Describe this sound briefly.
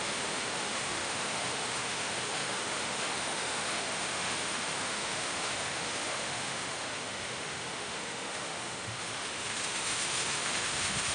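Heavy downpour.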